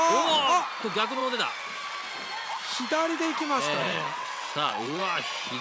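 Women yelling and screaming in short, high, rising and falling cries as one wrestler punches her mounted opponent in the face.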